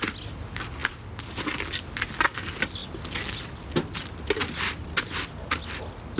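Footsteps of two people crunching across gravel, with uneven, irregular steps.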